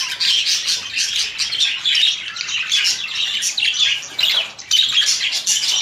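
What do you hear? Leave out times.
Budgerigars warbling and chattering.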